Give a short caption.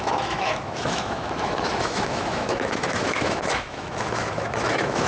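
Corrugated cardboard box being cut and folded by hand into flat sheets: irregular scraping, crackling and sharp taps throughout.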